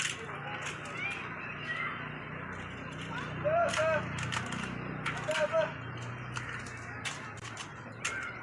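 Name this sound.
puri shell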